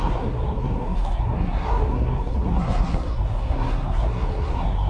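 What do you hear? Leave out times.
Cab interior of a Scania N250UD double-decker bus cruising at steady speed: a constant rumble of the engine and tyres on the road, with a faint steady high whine and light rattles.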